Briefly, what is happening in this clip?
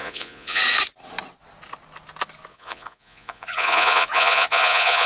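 Power drill boring into a wooden block in loud spells, broken by quieter stretches of hand work on the wood.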